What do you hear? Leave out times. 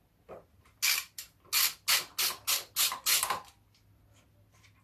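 Hand tool working loose the threaded crank access cap on a Honda CG125's side engine cover.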